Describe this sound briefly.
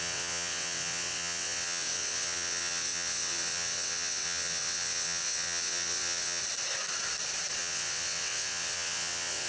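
An iPod Touch 4th generation playing back its own video recording through its small speaker: a steady hiss with faint, regular ticking running through it. The ticking is interference picked up during recording and is caused by the device's Wi-Fi.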